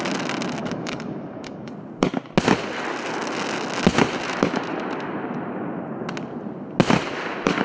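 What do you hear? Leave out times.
A 36-shot, 2-inch consumer firework cake firing shot after shot.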